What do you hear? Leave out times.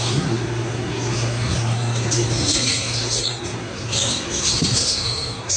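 Lovebirds chirping and chattering, a dense run of short, high, irregular calls over a steady low hum.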